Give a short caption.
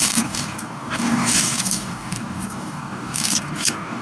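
Dry fallen leaves crunching and crackling as fingers crumble them against wooden deck boards, in several short bursts.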